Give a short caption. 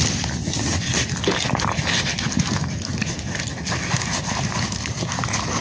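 Goats eating cooked celery out of a plastic bowl: a steady run of irregular crunching and clicking chewing sounds.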